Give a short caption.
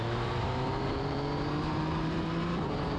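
Yamaha MT-09 SP's inline three-cylinder engine on the move, heard from the bike itself, pulling up through the revs and easing off again and again, its pitch climbing and dropping with throttle and gear changes. A steady wind rush runs underneath.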